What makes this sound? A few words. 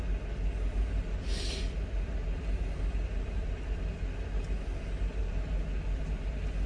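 car engine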